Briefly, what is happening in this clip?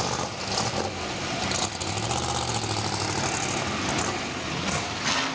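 Bizzarini 5300 GT's Chevrolet V8 racing engine running at idle.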